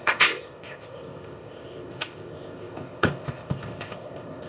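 Several sharp knocks and clatters of tools and framing lumber being handled, the loudest a little after the start and another near the end, over a steady low hum.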